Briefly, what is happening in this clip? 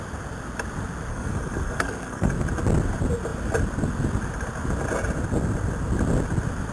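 Strong gusty storm wind buffeting the microphone: a loud, uneven rush, heaviest low down.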